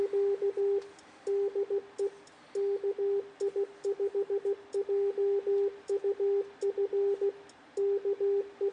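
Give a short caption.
Yaesu FT-991A transceiver's CW sidetone sending a computer-keyed CQ call in Morse code: a single steady tone switched on and off in dots and dashes, with short pauses between words.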